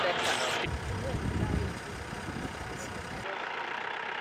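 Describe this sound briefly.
Safari jeep engine running.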